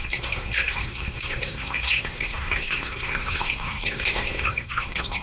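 Whey trickling and dripping in irregular drips from a perforated plastic cheese basket into the pot below, as fresh curd is pressed down into the basket by hand to squeeze out the liquid.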